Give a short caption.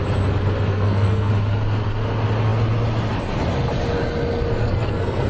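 Heavy truck engine running steadily.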